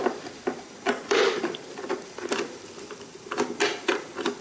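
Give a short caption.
Screwdriver turning out the case screws of an Olympia AE-8 adding machine: a long run of small, irregular clicks and ticks of metal on metal.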